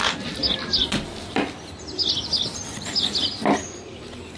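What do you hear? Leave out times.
Close-up food-handling sounds: a spoon working through thick sauce in a metal pot.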